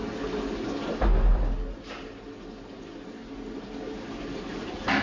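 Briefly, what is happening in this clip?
Flush water running through a toilet pan fed by a high-level Shires Adelphi cistern.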